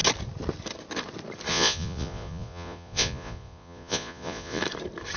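Long-handled shovel digging into dry, stony dirt: the blade scrapes through gravelly soil several times, with a few sharp clinks as it strikes stones.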